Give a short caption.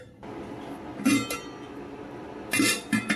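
Enamelled saucepan and its lid being handled, with a metal whisk against the enamel: a series of separate sharp clinks and knocks, in small clusters.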